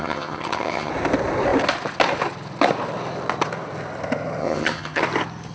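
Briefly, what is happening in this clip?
Skateboard wheels rolling on concrete, broken by about ten sharp cracks of the board popping and landing.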